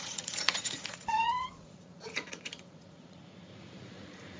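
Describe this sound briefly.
Light clicks, clinks and rustles from hands handling tools on a floor covered with plastic masking sheet.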